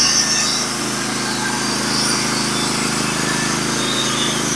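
Norwood HD36 portable bandsaw mill running steadily under load, its engine pulling the band blade through a red oak log, with the hiss of the cut over the engine. The blade is cutting dry, without its lubricating water.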